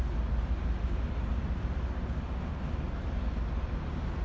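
Steady low rumble and hiss of a ship's open-deck ambience, even throughout with no distinct events.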